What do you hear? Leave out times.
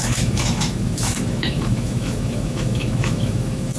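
Close, faint chewing of crispy fried-rice salad with sour pork sausage.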